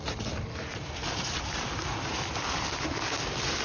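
A rain jacket being pulled out of a backpack's top pocket: fabric rustling and crinkling, with scattered small clicks and knocks from handling, busiest a little after halfway.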